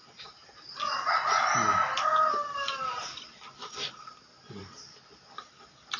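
A rooster crows once: a single call of about two seconds that drops in pitch as it ends.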